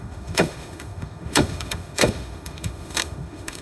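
A VW badge and its backing plate being pressed into a van's front grille: four sharp clicks as the clips snap into place, the loudest about one and a half and two seconds in.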